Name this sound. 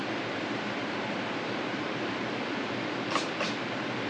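car engine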